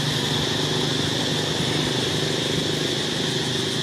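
An engine running steadily, under a constant high-pitched drone.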